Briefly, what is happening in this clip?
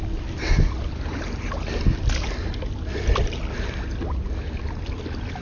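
Wind rumbling on an action camera's microphone over water sloshing against a rock jetty, with scattered scuffs and knocks of shoes and clothing on the rocks.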